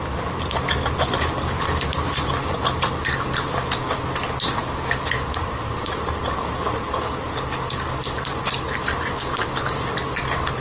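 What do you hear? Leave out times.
Close-miked chewing of a cooked octopus tentacle with crunchy suckers: irregular soft wet mouth clicks and smacks throughout, over a faint steady hum.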